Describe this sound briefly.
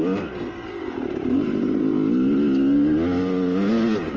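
Dirt bike engine revving up and down as it is ridden along a trail, with scattered knocks and clatter.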